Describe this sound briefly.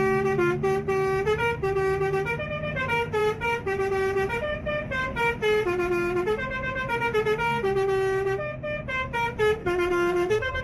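Indonesian bus's basuri (telolet) multi-tone horn playing a tune: a long, unbroken run of short notes stepping up and down, heard from inside the bus.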